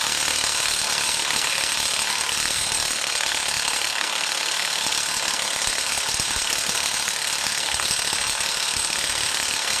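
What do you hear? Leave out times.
Milwaukee half-inch cordless impact wrench hammering continuously on the piston nut of a skid-steer lift-cylinder rod, running on a battery showing two bars.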